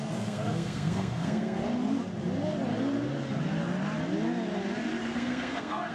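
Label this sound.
race car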